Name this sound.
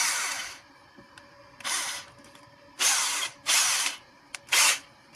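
cordless drill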